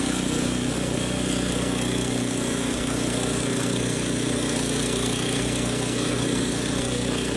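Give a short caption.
Craftsman two-stage snowblower's engine running steadily at working speed while clearing deep snow.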